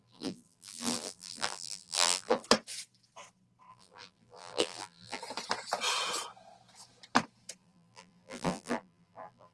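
Plastic shrink wrap crinkling and tearing as a trading-card box is unwrapped and opened, heard as a run of short crackling rustles and clicks.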